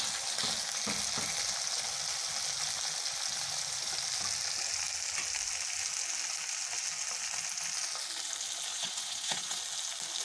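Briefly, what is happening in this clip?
Masala-coated needlefish frying in hot oil in a pan: a steady sizzle that starts abruptly as the fish go in, with scattered pops and spatters.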